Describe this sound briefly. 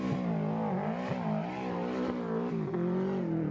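Off-road tube-frame buggy's engine revving hard under load as it claws up a rutted mud bank.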